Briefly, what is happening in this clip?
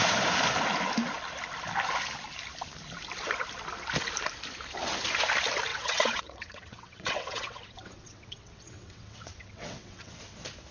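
A sudden splash as a slingshot arrow hits the water of a shallow stream.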